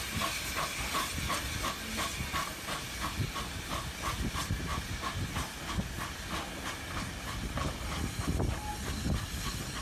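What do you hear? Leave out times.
Steam saddle-tank locomotive pulling away with its coaches.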